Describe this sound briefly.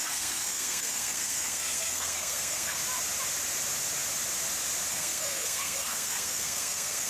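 Muddy floodwater pouring over a stepped concrete weir: a loud, steady rush of falling water.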